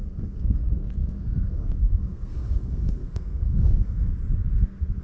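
Wind buffeting the action camera's microphone in gusts, a low rumble that swells and then drops away sharply about four and a half seconds in.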